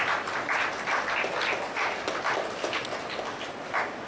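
Light, irregular taps and clicks, about four a second, in a hall.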